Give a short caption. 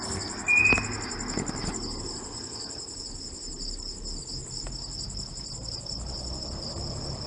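Crickets chirping in a continuous, steady high trill at two pitches over a low rumble.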